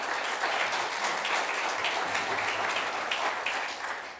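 Audience applauding a speaker's introduction, a steady patter of many hands clapping that dies away near the end.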